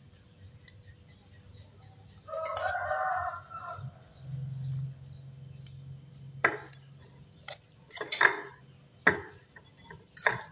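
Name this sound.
chicken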